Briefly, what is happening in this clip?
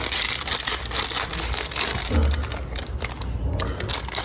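Plastic candy wrapper crinkling as hands grab and handle it, in dense irregular crackles.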